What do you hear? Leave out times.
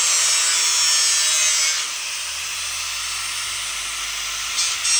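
Electric angle grinder with a cutting disc cutting through the thin galvanized steel wall of a bucket.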